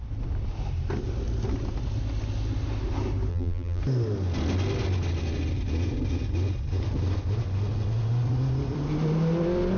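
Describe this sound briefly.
Formula 3 single-seater race car's engine heard onboard.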